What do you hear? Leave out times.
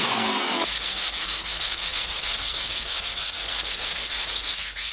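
Hand sanding the edges of black-painted steel flat-bar table legs with abrasive paper, wearing the paint back for a distressed look.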